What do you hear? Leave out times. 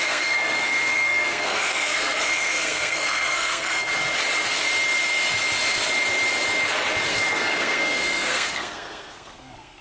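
Electric air blower running steadily, blowing into the opened printer: a loud rush of air with a high motor whine.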